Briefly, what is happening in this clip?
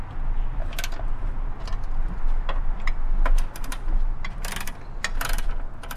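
Hand ratchet wrench with a 10 mm socket clicking in short irregular runs as bolts are tightened.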